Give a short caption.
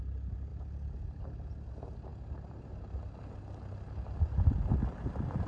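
Land Rover Discovery 2 driving past on a gravel forest track.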